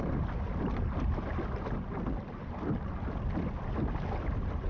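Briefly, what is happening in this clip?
A brief splash.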